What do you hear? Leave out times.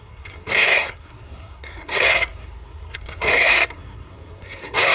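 Saw file rasping across the teeth of a hand saw, sharpening them.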